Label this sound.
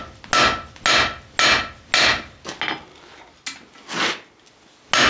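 hammer on anvil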